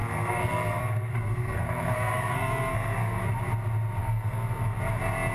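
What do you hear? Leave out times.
Alfa Romeo 156 GTA's V6 race engine heard from inside the cabin at speed, its pitch rising and falling repeatedly as it revs up and shifts, over a steady low drone.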